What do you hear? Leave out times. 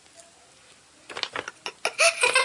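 Wet clicks and smacks of mouths stuffed full of marshmallows.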